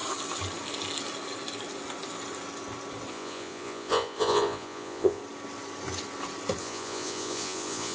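Wooden spatula stirring and scraping chickpeas and boiled potato pieces through sizzling tomato masala in a non-stick frying pan, with a few sharp knocks of the spatula against the pan a little past halfway.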